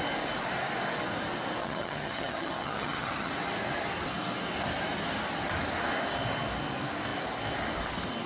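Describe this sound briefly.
Bagless canister vacuum cleaner running steadily, its floor brush being pushed over a hardwood floor, with a few brief knocks along the way.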